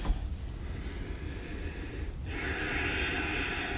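A woman's slow, audible breathing at rest: a long soft breath, a short pause a little over two seconds in, then another long breath.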